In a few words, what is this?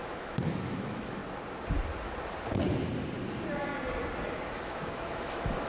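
breakfall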